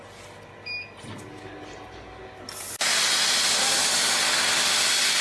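Laser metal cutting machine humming steadily, then, about three seconds in, a sudden loud steady hiss of the gas jet blowing from the cutting head as it cuts through steel sheet.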